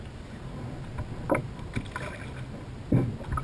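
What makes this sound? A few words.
kayak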